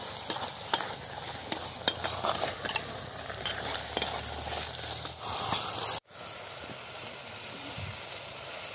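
Steel ladle stirring and scraping thick quail masala in a clay pot over a wood fire, with the food sizzling. Scrapes and clicks of the ladle against the pot come in a run for the first five seconds or so, then break off suddenly about six seconds in, leaving a steady hiss.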